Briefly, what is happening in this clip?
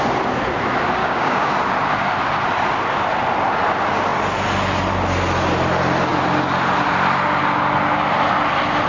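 Road traffic of lorries and cars passing below: a steady tyre and engine roar.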